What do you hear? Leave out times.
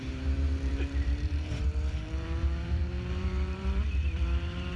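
Sport bike engine accelerating hard.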